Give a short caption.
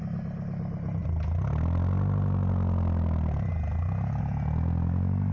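Off-road vehicle's engine running close by.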